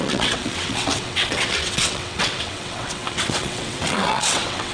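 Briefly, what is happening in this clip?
Scattered knocks, bumps and shuffles of people moving about and scuffling on a small set.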